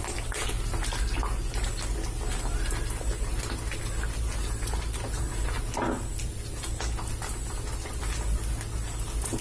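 Whisk stirring thick cornflour-and-sugar halwa mixture in a nonstick pan: faint wet stirring with light taps of the whisk against the pan, a sharper tap about half a second in and another between five and a half and six and a half seconds in, over a steady low hum.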